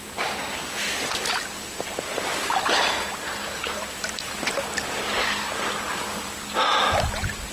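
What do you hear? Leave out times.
Water sloshing and lapping around a kayak.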